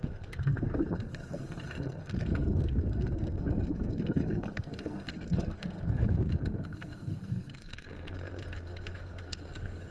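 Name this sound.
diver bubbles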